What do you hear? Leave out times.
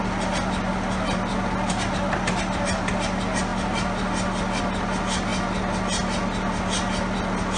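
Vintage crawler tractor's diesel engine idling steadily after years of standing.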